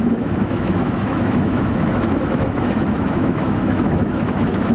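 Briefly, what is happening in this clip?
Car engine running and road noise heard from inside the vehicle as it drives over a rough dirt street.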